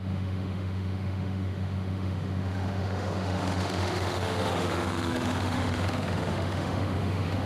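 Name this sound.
airplane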